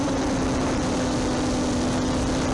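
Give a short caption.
FPV quadcopter's electric motors and propellers, picked up by its onboard camera: a loud, steady buzzing whine whose pitch rises slightly a few times as throttle is added.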